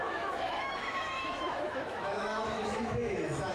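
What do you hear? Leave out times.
Indistinct talking and chatter of voices in a large room.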